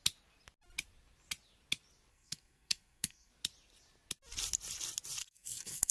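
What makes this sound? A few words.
grinding stone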